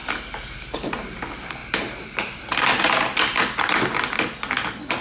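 Multicolour pen scratching and tapping on notebook paper while colouring in: quick runs of short ticks and scratches, sparse at first and densest in the middle.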